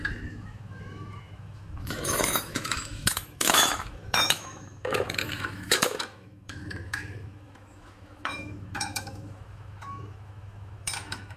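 Steel hand tools clinking and clanking against the rear CVT clutch housing of a Honda automatic scooter as a pulley holder tool and socket wrench are fitted to its nut, with a burst of clanks between about one and a half and six and a half seconds in. A steady low hum runs underneath.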